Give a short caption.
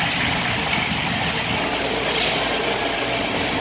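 Ice hockey rink ambience during play.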